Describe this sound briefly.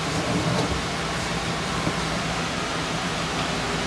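Steady hum of an RV's air conditioner running, with a low drone under an even whir, and a few faint clicks.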